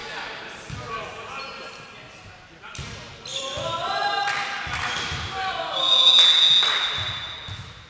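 Volleyball players shouting calls in a reverberant sports hall, with dull thuds of the ball and of feet on the wooden floor. From about six seconds in, a long, steady, high referee's whistle blast.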